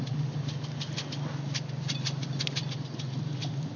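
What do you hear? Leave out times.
Plastic spice shaker shaken over a bowl of food.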